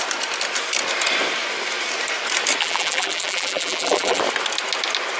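Ratchet wrench with a 10 mm socket clicking in quick runs as the nut on a car battery's hold-down clamp is backed off, with light metallic rattles of the clamp and its J-hook.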